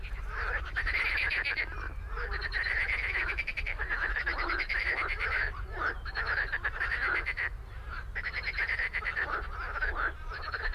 Entrelacs, France - La mare aux grenouilles.
Dans la forêt domaniale de la Deysse près d'Albens, les grenouilles en folie. Enregistreur Teac Tascam DAP1, extrait d'un CDR gravé en 2003.
France métropolitaine, France, 3 April 2003, 10:30